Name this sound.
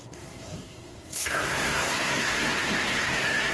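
hose spray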